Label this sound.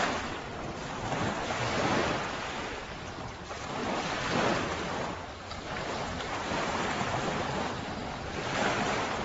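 surf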